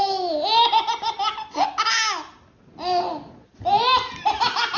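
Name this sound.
baby laughter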